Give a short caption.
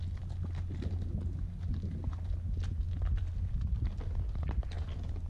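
Horses walking on a rocky trail, their hooves clopping irregularly on stone and gravel, over a steady low rumble.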